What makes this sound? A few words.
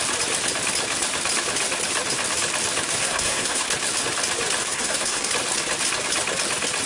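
stationary engine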